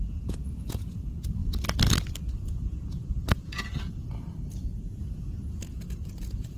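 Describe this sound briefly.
Low wind rumble on the microphone.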